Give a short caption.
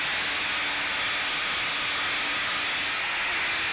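Angle grinder with a solid-backed BCM fibre disc grinding the face of a damascus steel bar flat, running loudly and continuously, its motor note wavering slightly as it is pressed into the steel.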